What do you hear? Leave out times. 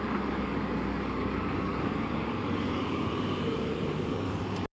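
Heavy diesel machinery engines running steadily with a low drone.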